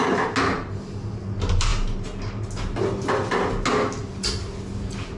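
A wooden spoon knocking and scraping against a frying pan as thick sauce is scooped out: a run of sharp knocks, some in quick pairs, with a low rumble about two seconds in.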